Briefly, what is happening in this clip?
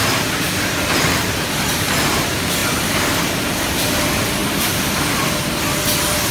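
Automatic carton folder-gluer line running: a steady mechanical din with light clatter.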